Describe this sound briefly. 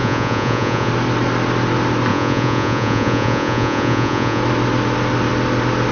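Electric fan running steadily: a constant motor hum under rushing air, with a few faint light clicks.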